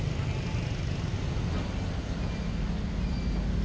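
Street traffic: a steady low rumble of passing motorbike and car engines.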